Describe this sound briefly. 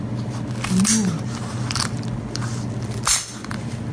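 Kitchen scissors snipping through the breast of a whole roasted chicken, six sharp snips at irregular intervals.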